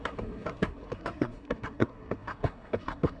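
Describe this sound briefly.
Skateboard wheels rolling on a concrete sidewalk.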